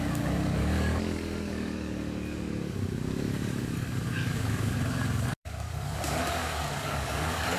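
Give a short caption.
Quad bike (ATV) engine running as it crawls down a muddy trail over logs, its pitch rising and falling with the throttle.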